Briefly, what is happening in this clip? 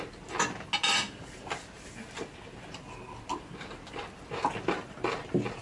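Scattered light clinks and taps of plates, cutlery and glasses on a dining table.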